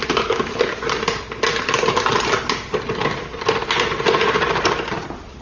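Paper cake-mix pouch crinkling and rustling as it is shaken and tapped empty, with dry sponge mix pouring into a glass mixing bowl: a run of irregular small crackles and clicks.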